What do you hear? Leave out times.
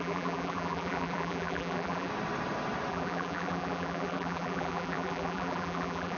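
Gardner 6LXB six-cylinder diesel engine of a 100 kVA generating set running steadily at its governed generator speed of 1500 rpm.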